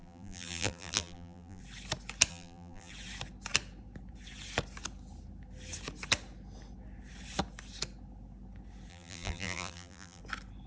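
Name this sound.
trading cards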